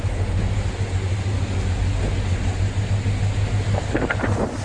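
Passenger boat's engine running with a steady low drone under a rush of wind and water, with some short gusts from about three and a half seconds in.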